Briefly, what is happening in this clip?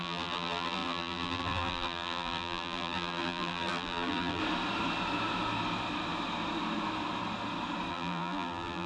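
Tool and cutter grinder running steadily.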